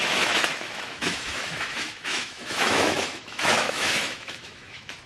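Heavy packing paper rustling and crinkling as it is handled and pushed aside, in repeated bursts that die down near the end.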